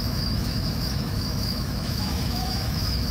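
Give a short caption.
Continuous high-pitched insect trill, steady throughout, over a low rumble.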